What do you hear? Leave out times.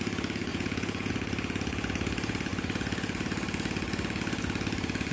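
Engine-driven water pump running steadily, pumping water out of a nearly drained fish pond.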